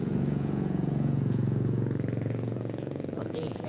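A vehicle engine running steadily close by, then easing off about three seconds in as a voice starts.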